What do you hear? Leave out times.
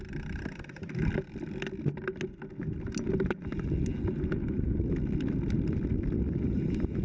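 Loud, continuous ride noise from a camera mounted on the handlebars of a bike going fast over a rough dirt trail: wind buffeting and rumble.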